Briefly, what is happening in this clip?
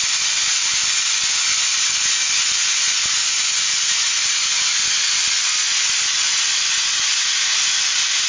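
Spark gap of a Tesla hairpin circuit firing continuously.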